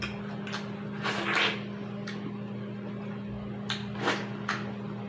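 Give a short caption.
Close-miked eating of a fresh watermelon slice: a series of crisp, juicy bites and chews.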